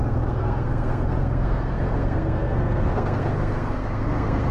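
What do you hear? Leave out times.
Honda Transalp motorcycle engine running at road speed under wind noise, its pitch rising and falling with the throttle.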